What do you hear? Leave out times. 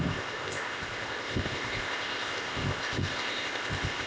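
Diesel engines of a concrete mixer truck and a trailer-mounted concrete pump running steadily, with occasional low thuds and a faint fast ticking.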